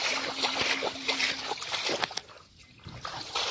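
Shallow muddy water splashing and sloshing as a fishing net is dragged and gathered through it by hand, with a short lull about two and a half seconds in.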